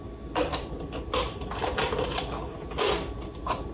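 A run of about nine irregular light clicks and taps, the loudest about three seconds in: a plastic cream carton, its screw cap and a cup being handled on a kitchen counter.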